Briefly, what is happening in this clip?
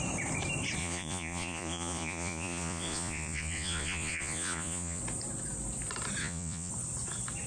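Stray cats chewing dry kibble from bowls on the ground, with small birds chirping repeatedly.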